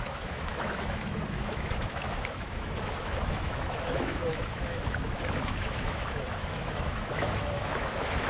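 Wind buffeting the microphone of a small sailboat under sail, over the steady rush and slap of water along the hull.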